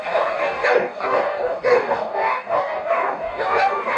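Several dogs barking and yipping without a break, their short calls overlapping one another.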